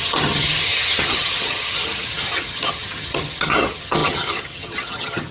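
Onion-tomato masala sizzling in a metal kadai while a steel ladle stirs it, with a few sharp knocks and scrapes of the ladle against the pan.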